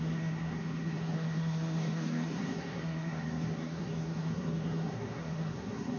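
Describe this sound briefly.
ATR twin-turboprop engines and propellers droning in the cockpit during the climb.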